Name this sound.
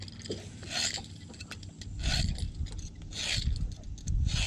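fishing hook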